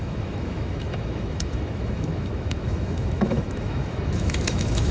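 Cooking oil heating in a frying pan over a wood campfire, with the fire crackling in sparse pops and the oil beginning to sizzle, over a steady low rumble. A brief sharp squeak about three and a half seconds in.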